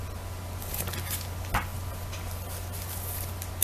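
A comic book in a plastic bag being handled and put down: faint crinkling and handling noises, with a soft knock a little under two seconds in and another near the end.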